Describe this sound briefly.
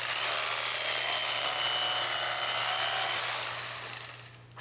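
Electric carving knife sawing through a smoked brisket, switched on and off.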